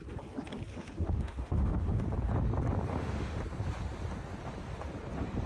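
Wind buffeting a handheld camera's microphone while running: a rushing, rumbling noise that gets louder about one and a half seconds in.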